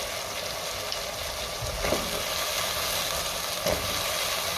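Ghee and oil sizzling steadily in a pressure cooker around onion, tomato and soaked whole masoor lentils. A few short knocks come as raw potato cubes are dropped in, about two seconds in and again near four seconds.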